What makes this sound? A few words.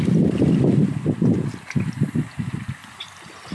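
wind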